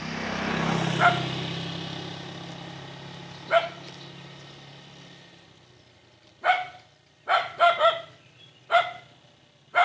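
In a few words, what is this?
dog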